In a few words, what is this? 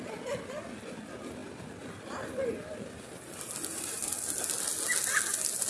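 firework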